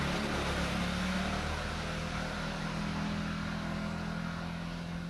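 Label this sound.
engine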